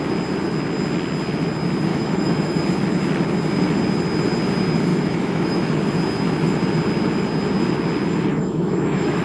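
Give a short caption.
Jet engine running steadily.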